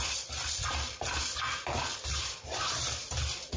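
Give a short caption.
A spoon stirring and scraping whole spices (fennel, cumin and black pepper) round a pan as they roast on low heat, in a long run of quick repeated strokes. The spices are being turned until golden and fragrant.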